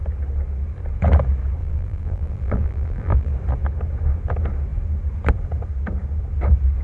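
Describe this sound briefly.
Wind rumble and water slapping on a windsurf rig, with scattered knocks from the rig.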